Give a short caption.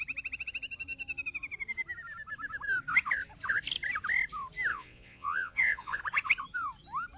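White-rumped shama (murai batu) singing.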